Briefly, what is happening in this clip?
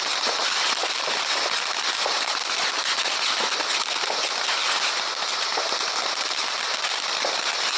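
Weco Monster Batterie firework burning, a spark fountain throwing crackling stars: a dense, rapid crackle of many small pops over a steady hiss.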